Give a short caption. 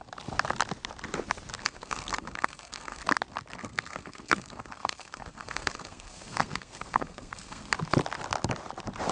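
Plastic bag wrapped over a camcorder crinkling and rustling against the microphone as it moves, mixed with gusting wind buffeting the mic.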